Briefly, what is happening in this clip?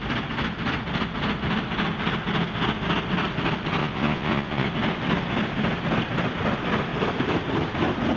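Steam locomotive working a train past at speed: a rapid, steady beat of exhaust with wheel and rail clatter.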